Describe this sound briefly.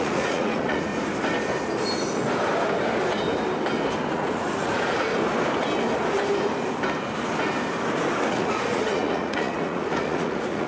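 Loaded freight flatcars rolling past at close range, their steel wheels clattering steadily over the rail joints. A few short high wheel squeals come in now and then.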